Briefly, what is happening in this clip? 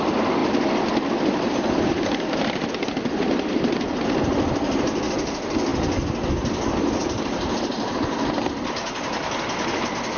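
Ridable miniature live-steam train running along its track, heard from aboard: the steady noise of the wheels rolling on the small rails.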